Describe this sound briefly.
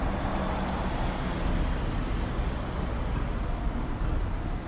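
Road traffic: cars passing on a street over a steady low rumble.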